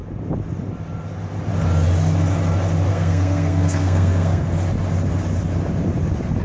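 Demolition excavator's diesel engine revving up about one and a half seconds in and holding a steady, loud note as the hydraulic arm works the building.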